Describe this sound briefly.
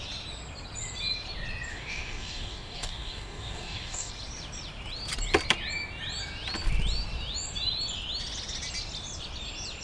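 Wild songbirds singing and chirping steadily, several birds overlapping.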